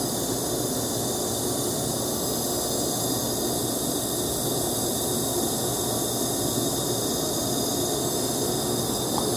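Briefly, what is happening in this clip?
Steady hiss of an IPG LightWELD XR handheld laser welder with wire feed running a bead along an aluminum joint, with a few faint ticks along the way.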